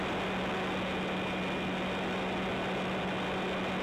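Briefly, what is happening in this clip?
Motor and propeller of a radio-controlled model aircraft running steadily in flight, very loud and close as picked up by the camera carried on the aircraft, with a constant hum and a thin high whine over rushing air noise.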